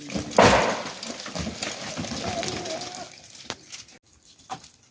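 A loud sharp knock about half a second in, then faint scraping and handling noise with a few light clicks near the end.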